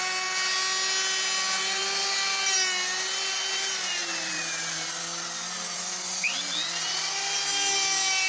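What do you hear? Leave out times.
Handheld electric wood router running while cutting a rabbet for the glass along the back of a wooden window frame.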